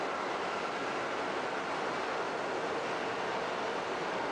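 New York City subway train passing through the station: a loud, steady rushing noise of wheels on rail that does not let up.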